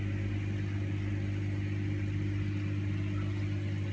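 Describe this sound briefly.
Steady low electrical hum of aquarium pumps, with a soft hiss of water and air bubbles rising through the tank.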